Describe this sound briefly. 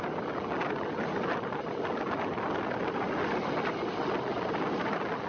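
Jayakarta Premium passenger train running at speed: a loud, steady rushing rumble of wheels on rail and passing air.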